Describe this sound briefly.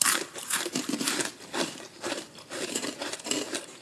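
A crunchy snack being chewed close to the microphone in irregular crackly crunches, mixed with crinkling that fits the snack's bag.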